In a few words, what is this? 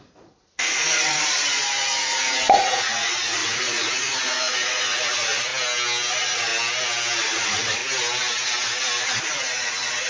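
power tool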